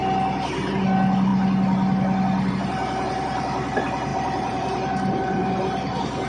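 Hydraulic pile breaker clamped on a concrete pile, with its hydraulic power source's engine running steadily. A whine comes and goes in spells of one to two seconds.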